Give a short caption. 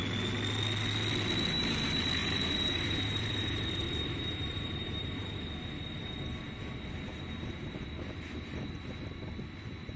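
SM42 diesel-electric shunting locomotive hauling a works train past.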